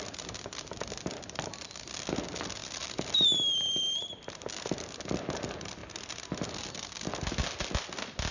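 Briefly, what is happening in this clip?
A World Class Fireworks 'Call Me By' 200-gram fountain spraying sparks with a steady hiss.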